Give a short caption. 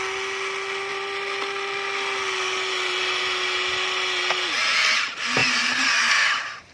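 Electric motors of a Huina remote-control toy excavator whining as the boom, arm and bucket move, the pitch stepping up and down with each movement and cutting out briefly a few times.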